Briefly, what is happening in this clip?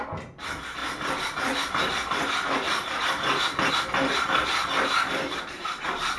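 Hand hammer striking a hot steel bar on an anvil in quick blows.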